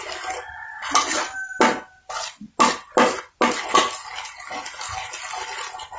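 Metal spoon stirring thick jam in a stainless steel bowl, faint and wet, with about half a dozen light clinks of the spoon against the bowl's side in the middle of the stretch.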